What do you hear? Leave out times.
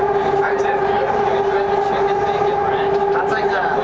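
A Canada Line electric train running at steady speed through a tunnel, heard from inside the car. A steady whine in two tones sits over a continuous rumble of wheels on rail.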